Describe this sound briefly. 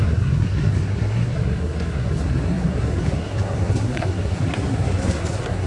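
A car driving past on a cobblestone street.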